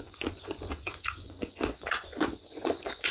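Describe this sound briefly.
A person chewing a mouthful of mutton innards curry and white rice close to the microphone.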